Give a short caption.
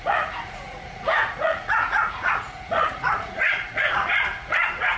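A crate of young dachshund puppies whimpering and yipping, with many short high cries overlapping in quick clusters.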